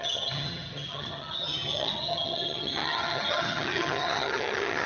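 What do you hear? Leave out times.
A basketball being dribbled and bounced on a gym floor during live play, amid indistinct shouting and chatter from players and spectators that echoes through a large gymnasium.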